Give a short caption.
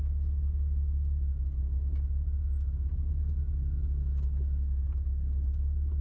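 Jeep Wrangler engine running at low revs with a deep, steady rumble and slight changes in pitch. A few sharp clicks and knocks are scattered through it.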